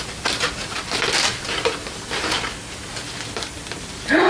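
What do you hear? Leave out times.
Cardstock letter banner rustling and crinkling in the hands as it is untangled, with scattered light paper clicks and flaps.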